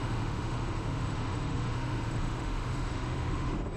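Cummins X15 diesel engine of a loaded Kenworth T800 dump truck running steadily under load on a hill climb, heard from inside the cab, with road and tyre noise.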